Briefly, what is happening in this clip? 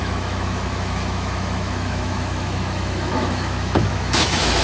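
A bin-washing trailer's engine runs steadily.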